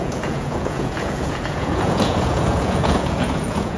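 Subway station platform ambience: a steady low rumble and murmur with scattered footsteps.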